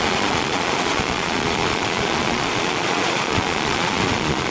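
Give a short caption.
Lake water pouring over a concrete spillway weir: a steady, loud rush of falling and churning whitewater, with wind buffeting the microphone.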